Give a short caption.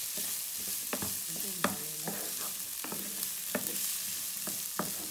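Diced carrots, peas, green beans and onion sizzling in a nonstick frying pan while a wooden spatula stirs them, with irregular scrapes and taps of the spatula against the pan over a steady frying hiss.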